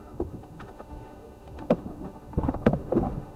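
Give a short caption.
Steady rumbling noise inside a stopped car, picked up by a dashcam microphone.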